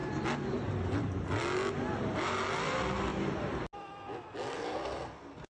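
Monster truck engine revving, its pitch rising and falling, cut off abruptly about three and a half seconds in; a quieter burst of revving follows and stops suddenly near the end.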